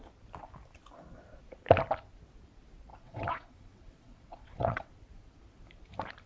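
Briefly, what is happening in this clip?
Close-miked mouth sounds.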